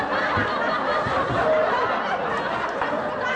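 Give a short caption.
Many people laughing at once, a sitcom laugh track, holding at a steady level.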